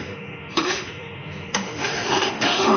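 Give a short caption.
Steel spatula stirring and scraping through a thin, watery mustard-masala gravy in a kadhai, in bursts of scraping with a few short knocks against the pan.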